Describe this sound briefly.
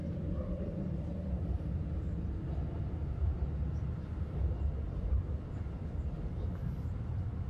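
Shanghai Metro Line 15 train running between stations, heard from inside the passenger car: a steady low rumble of wheels and running gear.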